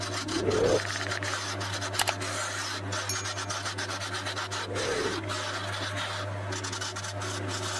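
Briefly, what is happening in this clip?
Wood lathe motor humming steadily while a turning tool cuts a spinning African padauk handle, a continuous rough scraping of the steel edge on the wood.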